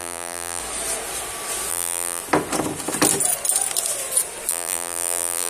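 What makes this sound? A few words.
keys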